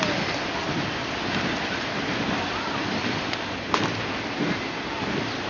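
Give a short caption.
Steady, fluttering outdoor noise, typical of wind buffeting a camera microphone, with faint distant voices and a few light clicks.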